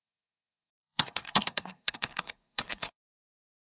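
Rapid clicking of computer keyboard keys being typed, in three short bursts.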